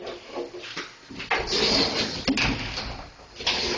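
A closet door being slid open, rumbling along its track with sharp clacks about halfway through and near the end.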